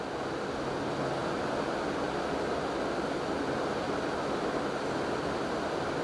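Steady, even background hiss with no distinct strokes or tones.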